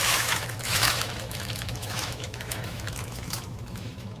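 Small clear plastic bags of diamond-painting drills crinkling and rustling as they are handled, loudest in the first second or so and fainter after, over a steady low hum.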